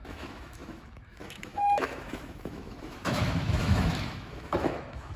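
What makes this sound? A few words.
thumps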